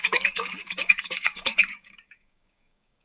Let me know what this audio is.
Water in a metalic drinkbottle being shaken.